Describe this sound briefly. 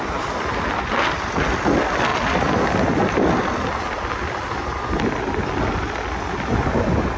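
Heavy vehicle or machinery rumbling: a rough, continuous noise with irregular surges in loudness.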